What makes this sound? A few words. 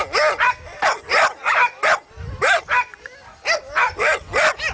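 dog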